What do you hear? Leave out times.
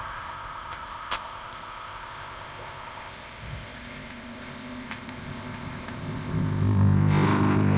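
A car passing by on the road.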